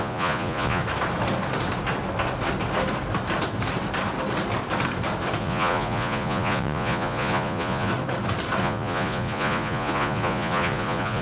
Maribor, Zitna ulica - rain drop percussion
rain drops percussion ensemble near the gymnasium, Zitna ulica. it started to rain this day, after weeks of heat.
(PCM D-50)